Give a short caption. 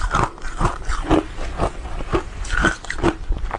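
Hard ice chunks bitten and crunched between the teeth, picked up close by a clip-on microphone.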